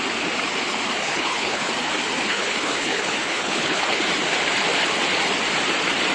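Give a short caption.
Shallow stream rushing and splashing over rocks, a steady water noise.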